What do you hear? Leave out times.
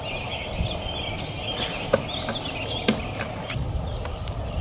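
Birds calling.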